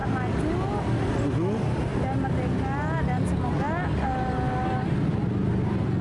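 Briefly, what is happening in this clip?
A person's voice talking over steady road traffic noise.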